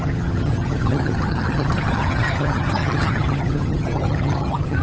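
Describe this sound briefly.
Gentle water lapping at a gravel lakeshore, a steady wash with scattered faint ticks and crackles.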